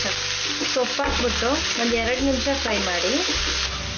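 Sliced onions, green chillies and chopped mint leaves sizzling in hot oil in a nonstick frying pan as they are stirred together, a steady frying hiss. A wavering pitched sound runs over it.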